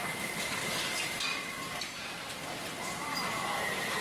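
Tornado wind rushing through a storm-damaged airport concourse: a loud, steady roar with a few sharp knocks of debris about a second and two seconds in. A thin, steady high tone runs through it, dropping out briefly in the middle.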